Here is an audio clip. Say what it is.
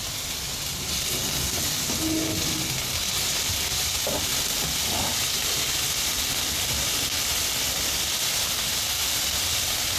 Sound effects > Human sounds and actions
FOODCook fry pan frying MPA FCS2
frying ingredients in a pan
frying, oil, pan